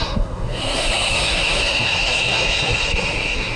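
A deep, slow breath out through the nose, a long airy exhale taken on a cued full breath cycle. It begins about half a second in and fades near the end.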